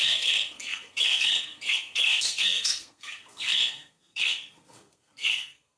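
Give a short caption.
Caged budgerigars calling.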